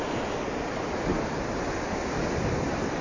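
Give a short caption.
Steady wind buffeting the microphone over the wash of sea water, out on a small boat, with two brief faint ticks.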